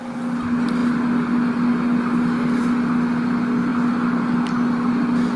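A tram standing at a stop, giving a steady low hum of unchanging pitch over a haze of street noise.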